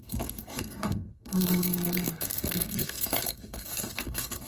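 Mother-of-pearl shell pieces and beads of a necklace clicking and clinking against one another as they are handled and turned. The light clicks come in an irregular jumble.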